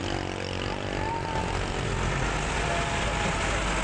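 Tractor diesel engine running steadily as the tractor drives through soft sand.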